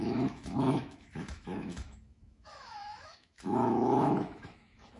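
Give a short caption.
Scottish terrier puppy play-growling as it mauls a toy mouse.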